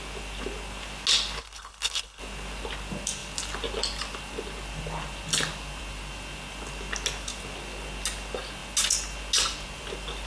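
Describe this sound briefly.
A person chewing pieces of stockfish head and tilapia fish eaten by hand from soup, with scattered mouth clicks. A few of the clicks are much louder.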